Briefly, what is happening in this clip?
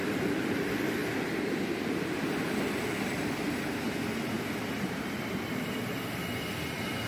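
PKP Intercity passenger train, hauled by an EP09 electric locomotive, rolling past along the platform as it arrives.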